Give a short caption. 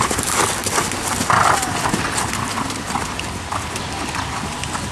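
Hoofbeats of a ridden horse trotting on a sand arena, a run of dull knocks.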